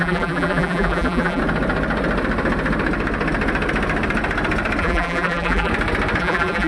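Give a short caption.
Eicher 480 tractor's diesel engine idling steadily with a fast, even pulse.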